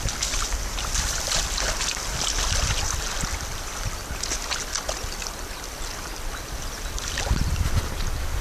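Fast river water rushing, with small sharp splashes from a hooked fish thrashing at the surface and hands reaching into the water. Wind buffets the microphone with low rumbles, heaviest near the end.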